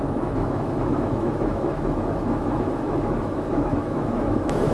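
Large motor cruiser's inboard engines running with a steady low rumble, apparently just after a cold start. A few faint clicks near the end.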